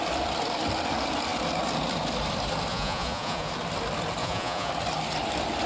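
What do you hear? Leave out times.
Motorised LEGO train running around its plastic track: a steady whir of the small electric motor and running gear, growing louder and softer as it goes round.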